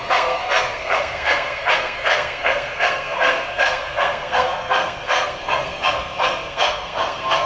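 Steam chuffing from an MTH O-scale model steam locomotive's onboard sound system: an even beat of about two and a half hissing chuffs a second, with little bass.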